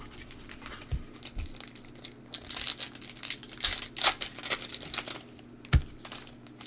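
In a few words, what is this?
card pack wrapper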